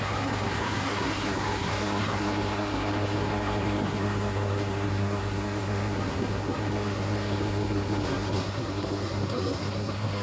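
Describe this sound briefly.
Heavy diesel engines of earthmoving machines running steadily: a low, constant drone whose pitch rises and falls a little as they work.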